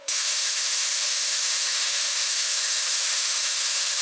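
Small ripus (vendace) frying in oil in a pan on a portable gas stove: a steady sizzle that cuts in suddenly about a third of a second in.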